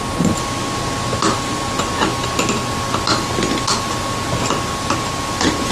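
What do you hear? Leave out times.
Small clicks and ticks of a small screwdriver working the screws out of a Braun Paxette camera's metal top plate, scattered and irregular.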